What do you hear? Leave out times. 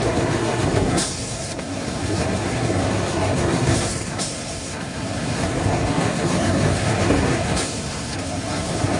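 Automatic toilet-paper production machinery running steadily, a dense mechanical hum with several steady whining tones.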